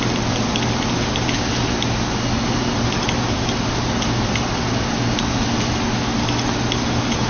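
A steady low hum with faint, scattered small ticks and scratches of a kitten's claws and paws moving over fabric and a hand.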